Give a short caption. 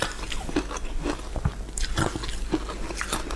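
Close-miked biting and chewing of soft powdery shaved ice coated with matcha and buckwheat.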